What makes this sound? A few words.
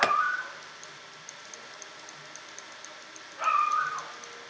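dog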